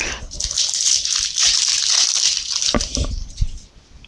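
A foil football-card pack wrapper being torn open and crinkled by hand, a dense crackling for about two and a half seconds. A single knock comes about three seconds in.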